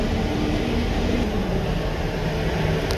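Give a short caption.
Steady rumble of slow, heavy road traffic heard from inside a car, cars and buses idling and creeping along.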